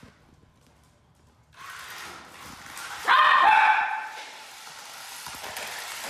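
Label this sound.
dog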